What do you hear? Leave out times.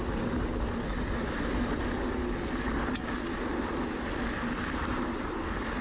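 Norco Fluid full-suspension mountain bike rolling along a dirt trail, heard from the handlebars.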